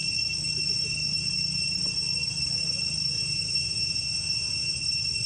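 A steady, high-pitched insect drone over a low rumble.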